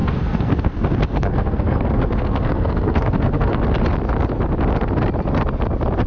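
Wind buffeting the microphone: a steady low rumble, with many short crackles from about a second in.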